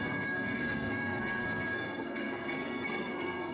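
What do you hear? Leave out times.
Light-rail train (Siemens S70) standing at a station platform, its electrical equipment giving a steady high whine of several tones.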